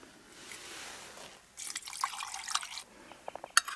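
Water poured from a stainless steel vacuum flask into a steel camp cup, with a trickling pour for most of the time. Near the end come a few metal clinks as a lid goes onto the cup.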